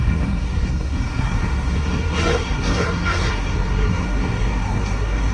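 Steady rush of wind and rain noise on the microphone of a moving bicycle, with a vehicle horn honking three times in quick succession about two and a half seconds in.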